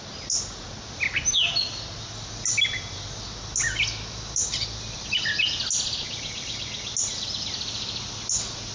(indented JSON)
{
  "title": "Disc Golf Course, Mississinewa Lake State Recreation Area, Peru, IN, USA - Birdsong at Mississinewa Lake",
  "date": "2020-07-18 20:40:00",
  "description": "Sounds heard at the disc golf course, Mississinewa Lake State Recreation Area, Peru, IN 46970, USA. Part of an Indiana Arts in the Parks Soundscape workshop sponsored by the Indiana Arts Commission and the Indiana Department of Natural Resources. #WLD 2020",
  "latitude": "40.70",
  "longitude": "-85.95",
  "altitude": "236",
  "timezone": "America/Indiana/Indianapolis"
}